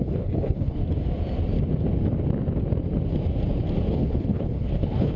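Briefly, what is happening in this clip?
Wind rushing over the microphone of a paraglider pilot's camera in flight: a steady, low buffeting rumble.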